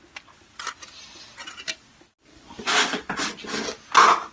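Rubbing and scraping handling noises with a few faint clicks, then a sharp knock about a second before the end.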